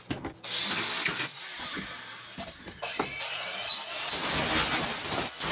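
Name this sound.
cordless drill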